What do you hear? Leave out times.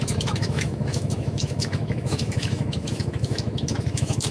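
Boiled shrimp being peeled by hand and eaten: a steady run of small, irregular crackling clicks of shells breaking and pulling apart, mixed with chewing. A low steady hum lies underneath.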